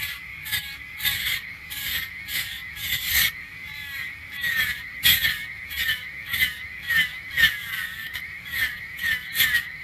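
Dremel rotary tool on a flexible shaft, running with a steady high whine. Its small wheel is pressed in short strokes against the steel blade of antique shears, giving about two scraping bursts a second, and the whine dips in pitch under each stroke.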